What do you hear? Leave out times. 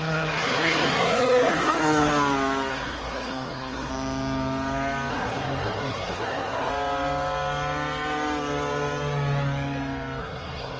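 Engines of two radio-controlled propeller model airplanes in flight, their pitch wavering as they manoeuvre.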